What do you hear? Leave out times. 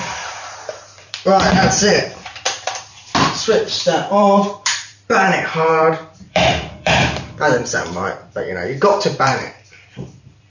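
Electric hand mixer running at a steady speed, its beaters churning a thick chocolate icing mix in a bowl, with a motor whine.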